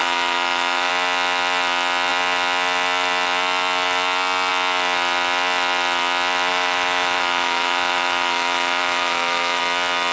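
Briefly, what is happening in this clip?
1945 Rocket Victor .453 cu in spark-ignition two-stroke model engine running steadily on a 13x6 wooden propeller at just over 5,000 RPM.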